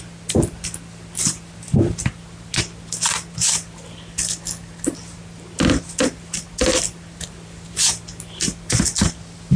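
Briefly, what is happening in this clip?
Spoon scraping sticky cooked coconut-and-sugar mixture out of a pot and onto a metal baking tray: many short, irregular scrapes and taps, with a faint low hum underneath.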